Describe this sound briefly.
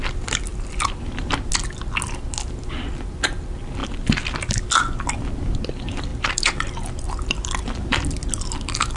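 Close-miked wet mouth sounds of a soft fruit jelly candy strip being sucked and chewed.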